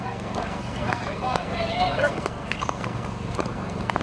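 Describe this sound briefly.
Voices of players and spectators talking, with sharp pops of pickleball paddles hitting the plastic ball scattered through. A steady low hum runs underneath.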